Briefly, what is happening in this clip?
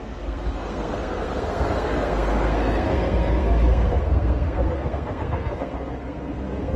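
V/Line N class diesel-electric locomotive, with its EMD 12-645 two-stroke diesel engine, hauling a passenger train past.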